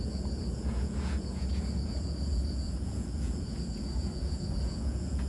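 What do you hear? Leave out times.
A cloth wiping a whiteboard in soft rubbing strokes, over a steady high chirring of insects and a low hum.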